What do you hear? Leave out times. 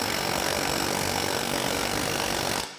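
Ingersoll Rand 114GQC medium-barrel air hammer running flat out on 150 PSI line pressure, a continuous rapid hammering of the bit against a steel test rig.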